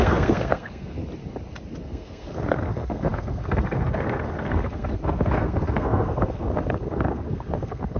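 Wind buffeting the microphone aboard a sailboat under sail, a gusty low rumble that drops after a brief word at the start and builds again about two and a half seconds in, with short splashy water sounds mixed in.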